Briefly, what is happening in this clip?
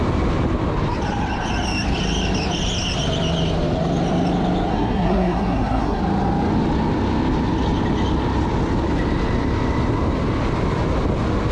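Vehicle motors running continuously, their pitch slowly rising and falling.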